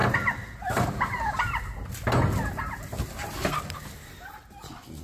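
A flock of chickens clucking, many short calls overlapping, with a louder sudden noise about two seconds in.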